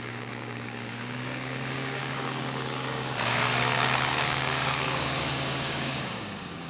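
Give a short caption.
Ultralight aircraft engine and propeller running with a steady drone.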